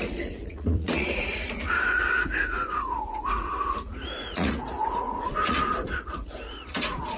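Soft whistling of a tune, moving between a few notes with short glides, over a few sharp clicks and knocks from metal boiler fittings being handled.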